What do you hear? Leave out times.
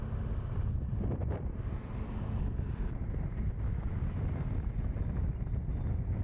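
Steady wind rush on the microphone and road and traffic noise, heard from a motorcycle riding along a highway past heavy trucks.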